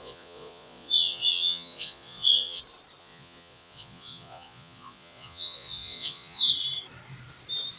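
Garden birds singing: short chirping phrases about half a second in, then a louder run of quick, falling notes about five and a half seconds in.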